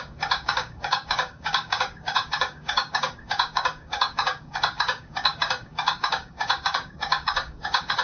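Clock ticking sound: an even run of short, sharp ticks, about four a second, from the squirrel clock video playing on the homemade clock's screen.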